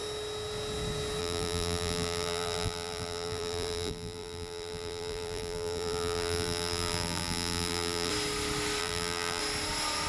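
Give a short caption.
Electric RC helicopter, an Align T-Rex 500 Pro in an MD500E scale fuselage, in flight: a steady high motor whine over the rotor blades.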